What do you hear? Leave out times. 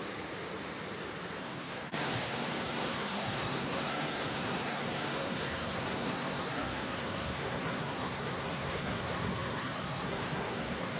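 Steady rushing noise of falling water from a waterfall.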